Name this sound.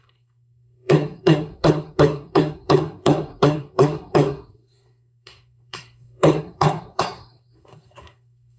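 hand tools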